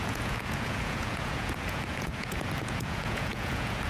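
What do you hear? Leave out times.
Fairly heavy rain falling steadily, with frequent sharp raindrop taps close by.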